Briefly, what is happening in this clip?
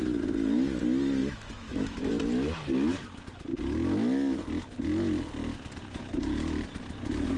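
Dirt bike engine being ridden hard on a rough trail, revving up and down over and over as the throttle is opened and chopped, its pitch rising and falling.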